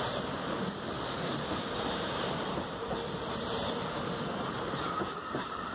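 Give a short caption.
Metro-North Harlem Line commuter train passing close by, its wheels rumbling and clattering on the rails.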